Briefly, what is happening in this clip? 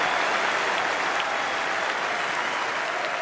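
Audience applauding and cheering, with a few short whistles.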